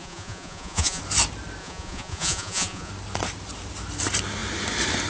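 1989 Upper Deck baseball cards sliding against one another as they are flipped off a stack by hand: a run of short, faint papery swishes, one every half second to a second.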